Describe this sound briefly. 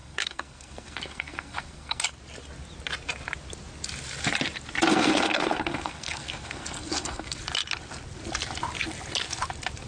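Hands working through muddy shallow water.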